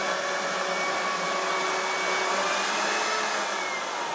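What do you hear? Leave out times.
Corded electric leaf blower running at full speed: a steady whine over rushing air.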